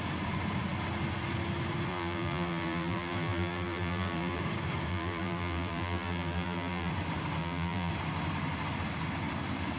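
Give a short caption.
Maxxi Bimo Evo Xtreme rice combine harvester running steadily while it cuts and threshes rice, its engine and threshing drum making a constant heavy hum.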